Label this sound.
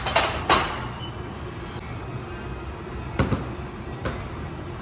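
gym equipment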